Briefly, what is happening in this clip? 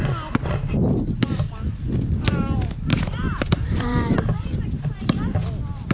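Outdoor pickup basketball: players' voices calling out across the court, and the ball bouncing on the asphalt as many short, sharp taps.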